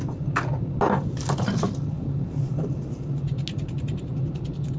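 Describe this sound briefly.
Sharp clicks and knocks of kitchen utensils and a bowl being handled on a worktop.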